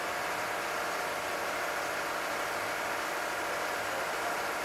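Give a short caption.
Construction machinery engine idling steadily.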